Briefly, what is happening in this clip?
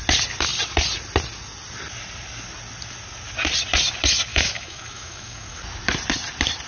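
Boxing gloves slapping into focus mitts in quick combinations of two to five sharp punches with short pauses between, over a steady high insect drone.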